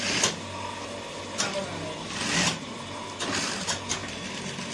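Industrial sewing machine stitching the curved armhole seam of a waistcoat in short runs, its motor humming steadily between them, with scattered clicks of the fabric and machine being handled.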